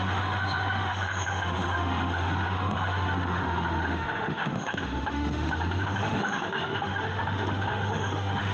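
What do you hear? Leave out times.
Caterpillar D6R XL bulldozer's diesel engine working under load, its pitch dipping and climbing again several times as the load changes. A steady high hiss runs over it throughout.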